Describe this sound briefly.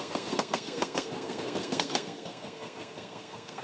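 Fujikyu 8000 series electric express train running past, its wheels clacking over the rail joints with a steady hum under the rumble.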